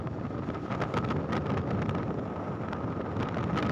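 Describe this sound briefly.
Wind rushing over the microphone of a phone on a sport motorcycle moving at highway speed, over the steady running of the bike's engine, with a steady whine through it.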